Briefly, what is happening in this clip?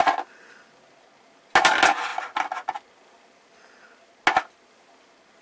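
Sharp metallic taps and clinks of a seasoning shaker against a stainless steel mixing bowl as seasoning is shaken in.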